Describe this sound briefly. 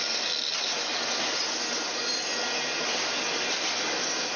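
Freight train's autorack cars rolling past at close range: a loud, steady rush of steel wheels on rail.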